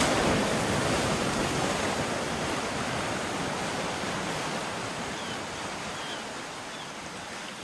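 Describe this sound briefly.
Ocean surf washing on a shore, a steady rushing noise that slowly fades out.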